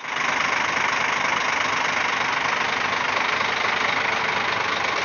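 Scania R440 truck's inline-six diesel engine idling steadily.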